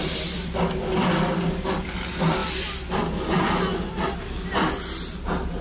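A Darjeeling Himalayan Railway B-class narrow-gauge steam locomotive standing at the platform with its steam hissing, rising and falling in repeated surges about every half second.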